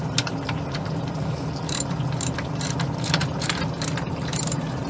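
Caravan corner steady being wound with a hand crank: irregular metallic clicks and rattles from the screw mechanism, about two or three a second, over a steady low hum.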